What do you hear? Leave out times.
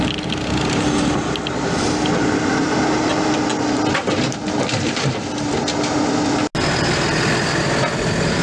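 Doosan DX140 tracked excavator's diesel engine running steadily under load while its bucket digs and scrapes through rock, with stones clattering and knocking against the steel.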